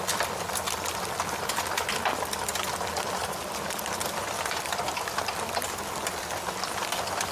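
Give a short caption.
Forest rain and fire ambience.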